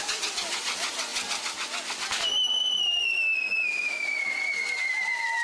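Fireworks going off: a rapid run of crackling pops, about six a second, then, a little under two and a half seconds in, a loud whistling firework starts, its pitch falling slowly as it burns.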